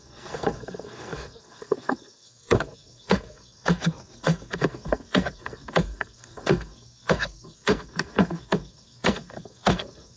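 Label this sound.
machete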